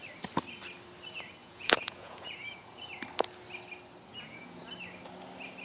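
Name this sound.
bird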